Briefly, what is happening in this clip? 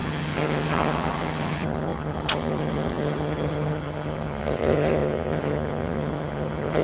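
Steady low rumble of traffic crossing the highway bridge deck overhead, heard from beneath the bridge.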